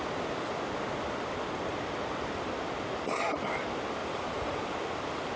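Steady wash of small surf breaking on a sandy beach. About halfway through a person gives a brief cough, two short bursts close together.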